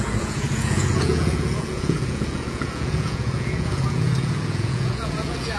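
Small engine of an auto-rickshaw idling with a steady low, pulsing rumble, with people's voices over it.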